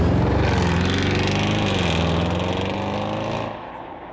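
Audi RS6 C7's twin-turbo 4.0 V8 accelerating hard past close by through an aftermarket exhaust, its note rising and falling in pitch as it pulls through the revs. About three and a half seconds in the sound drops sharply to a quieter, duller engine rumble as the car pulls away.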